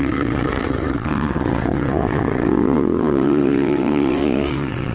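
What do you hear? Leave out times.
Motocross bike engines revving up and falling back over and over, more than one bike at once.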